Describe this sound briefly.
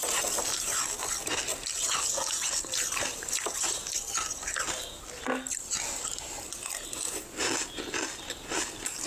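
Freezer frost being scraped off the freezer wall: dense, fast crunching and crackling of packed ice crystals.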